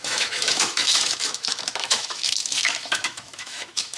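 Electrical wires being pulled up through the engine bay: rustling and scraping against plastic, with many irregular clicks and knocks.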